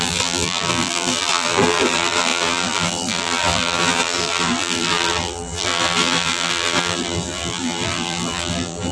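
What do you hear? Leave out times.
Kitchen tap running into a sink.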